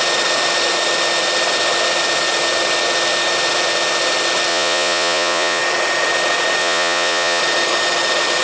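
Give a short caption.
Makita 9403 4x24-inch belt sander switching on and spinning up with a rising whine.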